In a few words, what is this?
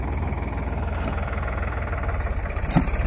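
tractor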